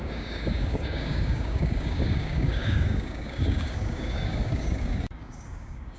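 Wind buffeting the microphone: an uneven low rumble that rises and falls, cutting off suddenly about four and a half seconds in.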